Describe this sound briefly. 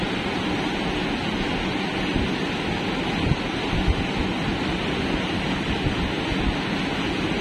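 A steady, even rushing noise with no pitch.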